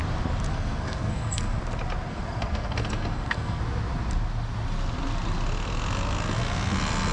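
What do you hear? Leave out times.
Talaria Sting electric dirt bike riding on pavement: a steady low rumble of tyres and wind on the microphone.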